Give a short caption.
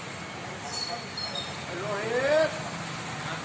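Street traffic: a vehicle passes.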